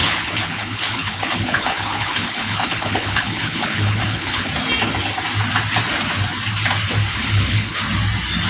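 Hand mixing and kneading coarse ground dal batter in a steel bowl: a steady wet rustling and squishing with scattered light clicks, over a low hum.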